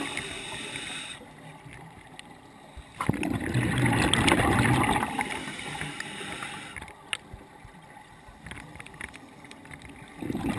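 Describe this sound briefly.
A scuba diver's regulator exhaling.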